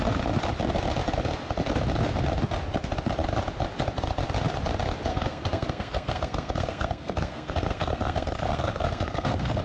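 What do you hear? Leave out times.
Firecrackers bursting in a dense, unbroken barrage, sharp bangs and crackling piling on one another without a pause. This is the ground-level fireworks of a Kerala temple-festival vedikkettu.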